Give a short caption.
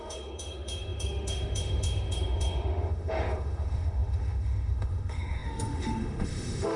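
Train air horn sounding long, steady chords: one held blast over a low engine rumble, a short changing stretch.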